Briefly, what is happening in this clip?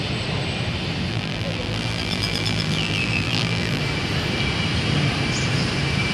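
Steady city traffic hum from surrounding streets.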